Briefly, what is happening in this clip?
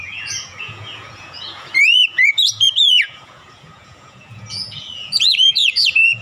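Oriental magpie-robin singing.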